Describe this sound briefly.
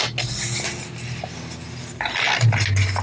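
Hands rubbing and pressing down a diamond painting canvas under its paper release cover.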